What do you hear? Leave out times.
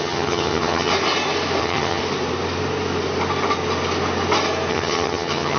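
Caterpillar hydraulic excavator's diesel engine running steadily under load while its arm works through the building, with the scraping, crunching and clatter of broken brick and debris and frequent sharper knocks.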